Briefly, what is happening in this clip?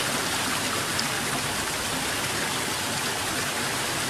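Steady rush of water from a small mountain brook, its little waterfall and plunge pool pouring over the rocks.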